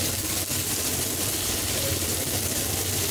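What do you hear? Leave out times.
Mutton liver pieces frying on a hot flat tawa, a steady sizzle and crackle of oil.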